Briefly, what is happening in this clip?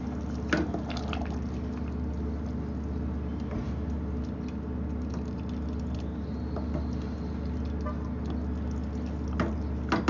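A pot of fava bean stew simmering on a gas stove.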